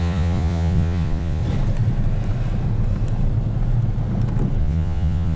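Steady low rumble inside a car's cabin as it drives slowly over a cobblestone street, tyres drumming on the stones.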